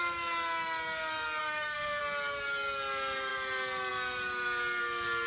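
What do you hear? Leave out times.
Sentry 40V2T outdoor warning siren sounding a steady tone whose pitch slides slowly and evenly downward.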